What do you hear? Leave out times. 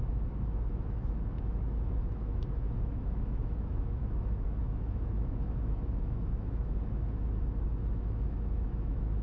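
Steady low rumble of road and engine noise inside a moving car's cabin, even throughout with a few faint ticks.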